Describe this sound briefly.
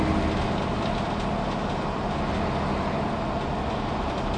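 A 2012 Setra S 415 NF low-floor city bus, its diesel engine and Voith automatic gearbox running with a steady low hum whose pitch shifts a little.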